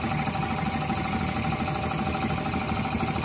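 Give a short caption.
Homemade belt-driven air compressor running steadily: an electric motor driving a reciprocating compressor pump, with a converted LPG gas cylinder as its air tank. It gives a constant tone over a fast, even mechanical rattle.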